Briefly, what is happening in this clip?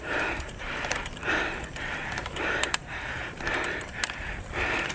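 A cyclist breathing hard and rhythmically while pedalling up a steep climb.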